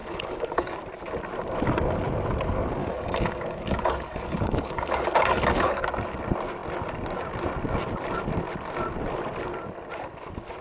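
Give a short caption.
Mountain bike ridden fast over a dirt trail, heard through a camera mounted on the handlebars: a continuous rattle and rumble from the tyres and frame, with sharper clacks over bumps.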